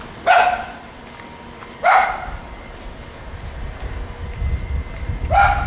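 A dog barking three times: one sharp bark about half a second in, another about a second and a half later, and a third near the end.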